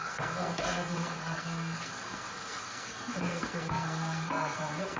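Metal tray and tin cans knocking on a countertop, several sharp clacks, while a small motor hums steadily in two stretches of about a second and a half each as the cans of whole peeled tomatoes are worked on.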